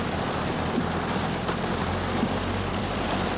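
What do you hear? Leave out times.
Rain falling on a car's roof and windshield, heard from inside the cabin as a dense steady hiss over the low hum of the car's engine.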